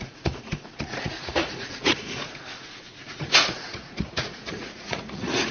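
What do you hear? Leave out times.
Bingo marker's foam tip dabbed and rubbed repeatedly on paper: irregular soft taps and scrubbing, with a few sharper knocks.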